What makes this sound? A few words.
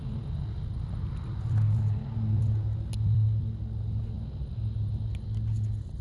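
motor rumble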